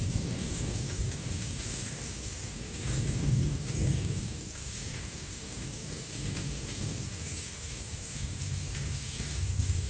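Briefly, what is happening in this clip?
Steady rain hissing on nearby surfaces, with low rumbles of distant thunder swelling and fading several times.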